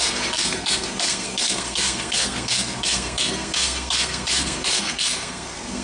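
Finger-pump spray bottle spraying water, pumped rapidly about three times a second, some fifteen short sprays in a row that stop a little before the end.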